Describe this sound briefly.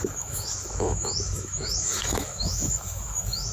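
Forest ambience: a steady high insect whine.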